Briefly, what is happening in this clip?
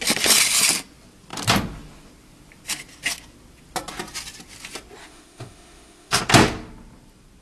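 Hamilton Beach microwave oven in use. First come several sharp knocks and clatters.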